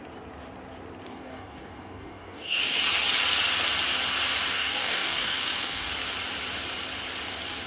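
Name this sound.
sizzling meat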